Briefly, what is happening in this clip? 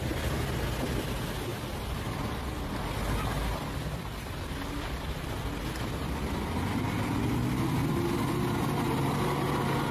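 Heavy diesel truck engines labouring as tanker trucks push through deep, loose sand.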